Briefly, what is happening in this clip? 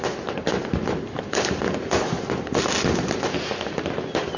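Many fireworks and firecrackers going off around a neighbourhood at once: a dense, continuous run of bangs and crackles.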